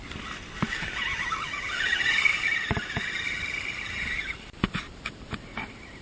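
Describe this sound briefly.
Axial Wraith RC rock crawler's electric motor and gears whining as it climbs over gravel, the pitch wavering with the throttle.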